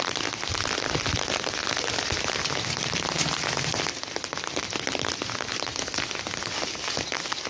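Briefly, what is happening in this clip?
Steady rain falling on plants, walls and wet ground, a dense stream of individual drop hits close by.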